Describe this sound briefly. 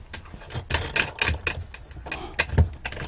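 Small metal lamp hardware and wooden parts handled on a hard worktop: a string of irregular clicks, knocks and metallic clinks, among them a steel nut and washer set down on the bench.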